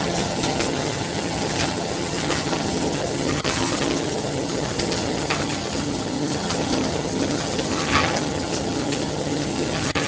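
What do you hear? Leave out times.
Machinery of a PP woven-bag recycling line running: a steady motor hum with irregular cracking and crackling, as of plastic being broken up.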